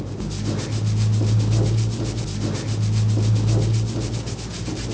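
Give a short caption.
Fingers rubbing and squishing thick shampoo lather into a scalp in fast, even strokes during a head massage.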